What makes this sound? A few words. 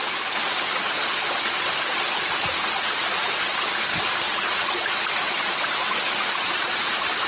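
stream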